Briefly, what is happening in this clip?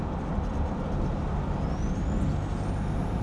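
Exhaust of a stock Isuzu KB300's 3.0-litre four-cylinder turbodiesel, recorded from under the pickup while driving.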